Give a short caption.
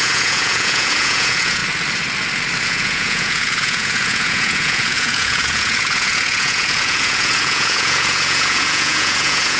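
Racing kart engine running steadily under way, heard from the driver's helmet.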